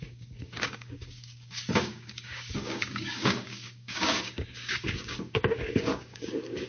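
Handling noise from the camera being picked up and repositioned: rubbing, rustling and irregular clicks and knocks close to the microphone, over a steady low hum.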